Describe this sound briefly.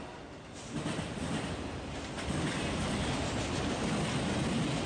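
Canadian Pacific diesel freight locomotive sounding its multi-chime air horn.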